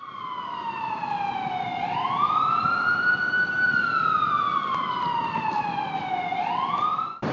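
Emergency vehicle siren wailing: one tone that slowly falls, sweeps quickly back up and falls again. It cuts off abruptly about seven seconds in, leaving a steady background hiss with a few faint clicks.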